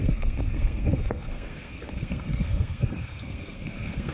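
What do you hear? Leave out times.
Mountain bike riding fast down a dirt singletrack: wind buffeting the microphone over the rumble of tyres on dirt, with knocks and rattles from the bike over bumps.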